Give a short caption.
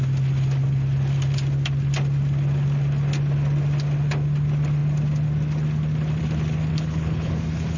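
Rain and hailstones hitting a car's roof and windshield as many sharp separate ticks, heard from inside the cabin over the car's engine hum, which rises slowly in pitch.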